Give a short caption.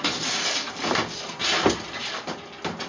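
Clattering and crashing of things knocked over by a cat: a pair of keyboards falling down behind the desk and a computer monitor coming down.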